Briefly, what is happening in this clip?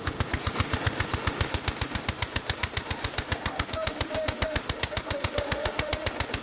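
Small single-cylinder diesel engine running steadily under load, driving a tubewell water pump.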